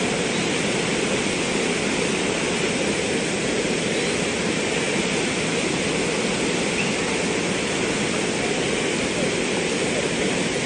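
Steady rushing noise that holds even throughout, with no distinct knocks, calls or voices standing out.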